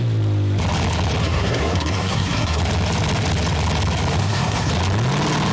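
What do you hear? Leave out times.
Formula Offroad buggy engine revving hard under full load as it climbs a steep sand slope with spinning tyres.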